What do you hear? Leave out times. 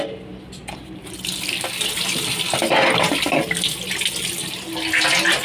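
Water from a tap pouring into a stainless steel bowl as a whole plucked chicken is rubbed and rinsed in it by hand, with splashing that swells and falls as the hand works.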